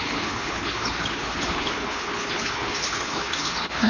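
Water running steadily from a handheld shower sprayer at a salon shampoo basin, rinsing through hair and splashing into the basin. It cuts off suddenly near the end.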